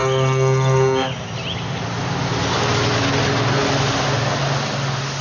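Scania tanker semi-truck sounding its horn in one steady blast of about a second, then driving past: the rush of engine and tyres swells and fades.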